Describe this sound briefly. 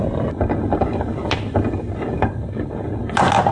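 Marbles rolling down a carved wooden serpentine groove: a steady rumble with frequent small clicks as they knock against the bends.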